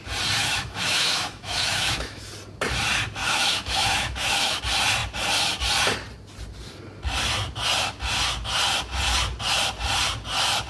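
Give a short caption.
Hand sanding.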